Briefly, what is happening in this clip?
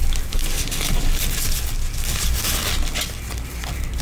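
Irregular rustling and crinkling of a satin seam-binding ribbon and cardstock as hands pull the ribbon ends through and tie them into a bow on stacked paper envelopes.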